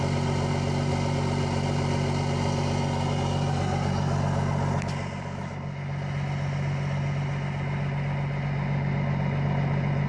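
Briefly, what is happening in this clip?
Dodge W250's intercooled 5.9-litre Cummins turbo-diesel inline-six idling steadily, heard through its open 5-inch straight exhaust stack.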